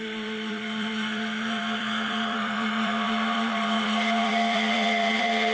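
Droning soundtrack sound: a steady low hum with a hiss above it, growing steadily louder.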